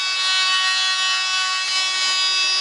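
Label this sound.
power tool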